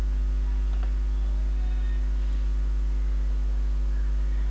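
Steady low electrical hum with a stack of even overtones, unchanging throughout; no other sound stands out.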